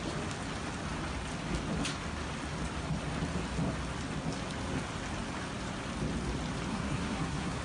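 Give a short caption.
Rain mixed with hail falling on pavement, parked cars and grass: a steady hiss.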